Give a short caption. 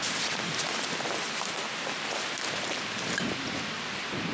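Dry bracken fronds and twigs rustling and crackling as someone brushes and crawls through a fern-thatched shelter, with many small irregular snaps over a steady hiss.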